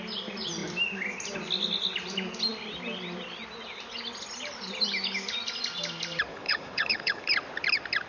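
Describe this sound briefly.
A string of different animal calls: high chirping.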